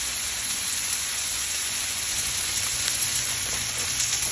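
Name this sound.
frying steak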